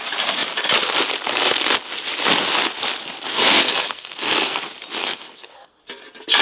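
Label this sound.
shovel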